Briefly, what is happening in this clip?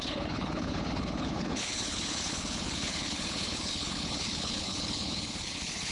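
Homemade table-mounted circular saw ripping a mahogany beam lengthwise, its motor and blade running steadily under the cut.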